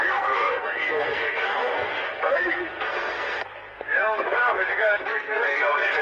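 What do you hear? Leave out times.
CB radio loudspeaker carrying several stations keyed up at once: garbled, overlapping voices with the thin, narrow sound of radio audio.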